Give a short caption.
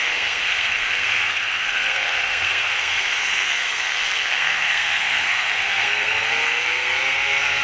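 Mini moto engine revving up and down repeatedly as the bike is ridden through corners, with a steady rush of wind over the helmet-mounted microphone.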